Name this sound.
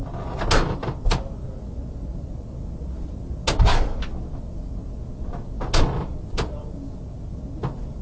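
footsteps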